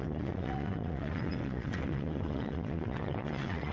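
Loud, steady road and wind noise from riding on the back of a moving utility truck, with the truck's engine running underneath.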